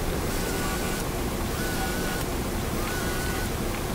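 Cordless drill with a tapered countersink bit running in several short bursts while boring pilot holes into the wood, heard faintly.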